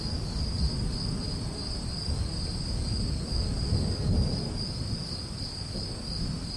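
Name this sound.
thunder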